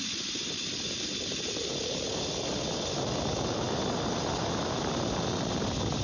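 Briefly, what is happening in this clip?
Zipline trolley running fast along its steel cable, a rushing whirr with a faint steady high whine, growing louder as it picks up speed. Wind buffets the microphone more and more as the ride speeds up.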